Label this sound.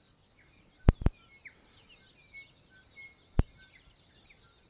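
wind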